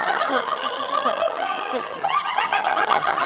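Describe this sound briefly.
Audience laughing at a stage show, many voices overlapping.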